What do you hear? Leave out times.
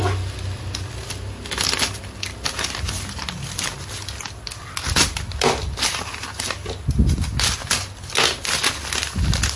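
Newspaper and paper wrapping crinkling and rustling as it is pulled open by hand, in irregular crackles.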